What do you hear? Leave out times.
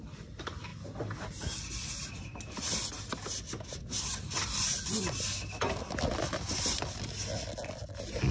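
Irregular rubbing and scraping handling noise, with small knocks, as a hand and the phone brush against the mower's engine shroud and body panel.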